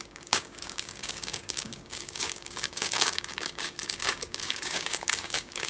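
Thin clear plastic bag of small plastic model-kit runners crinkling and crackling as hands open it and handle it, with irregular sharp crackles and the loudest pops about half a second and half a second in.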